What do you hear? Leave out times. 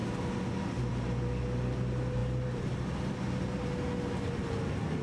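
Cummins ISC diesel and Allison automatic transmission of a 1998 New Flyer D40LF transit bus under way, heard from inside the bus. The engine note changes pitch in steps several times as the transmission shifts, with a higher whine rising and falling above it.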